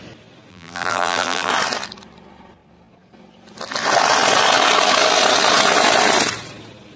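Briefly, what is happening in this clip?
A car tyre rolling over a heap of pale shredded food, crushing it with a crackling crunch. The crunch comes in three bouts.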